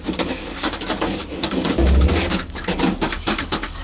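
Clicks and crackles of crisp flatbread being picked up and torn on a metal tray, with a dull thump about two seconds in and a few short low hums.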